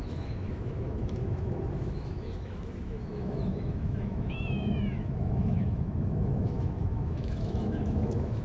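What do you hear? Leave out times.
Cat meowing a few times.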